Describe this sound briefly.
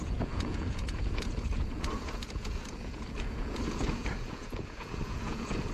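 Mountain bike riding fast down a dirt trail: a steady rush of wind on the microphone and tyre noise, with frequent sharp knocks and rattles of the bike over the rough ground.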